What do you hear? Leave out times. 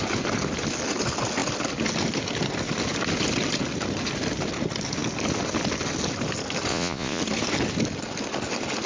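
Mountain bike rolling downhill on a gravel track: tyres crunching over loose stones, with many short knocks and rattles from the bike over bumps and wind buffeting the microphone.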